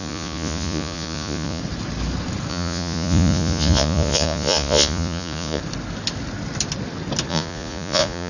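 Metal kettle handled on a wood-fire stove: a run of sharp metallic clinks and clatters midway and another single clink near the end, over a steady low rumble.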